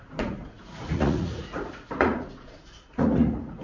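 Hammer blows on timber formwork boards under a concrete slab, knocking the shuttering loose as it is stripped: four wooden knocks about a second apart.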